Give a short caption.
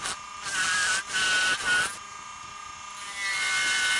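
Bowl gouge cutting a spinning canary wood and bloodwood blank on a wood lathe.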